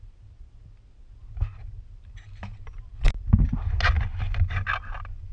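Wind rumbling on an action camera's microphone, with scraping and rustling from the camera being handled while walking on sand. Two sharp knocks come partway through and near the end.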